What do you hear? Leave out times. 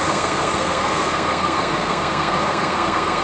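A bus's Cummins ISC diesel inline-six idling steadily, heard from inside the cabin, with a constant whine over the engine drone.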